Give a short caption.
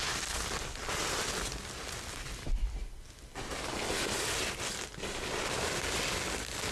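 Plastic-backed disposable diaper and plastic pants crinkling and rustling as they are handled and rubbed.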